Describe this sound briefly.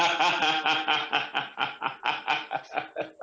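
A man laughing hard.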